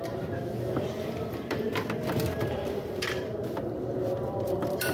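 A car battery being set down into its tray: scattered clicks and knocks of the plastic battery case against the tray, over a steady low hum.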